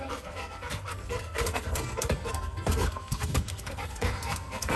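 Labrador retriever puppy panting, with irregular sharp clicks and taps scattered through.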